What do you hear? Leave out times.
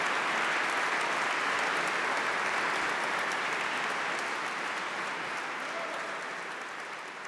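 Concert audience applauding steadily.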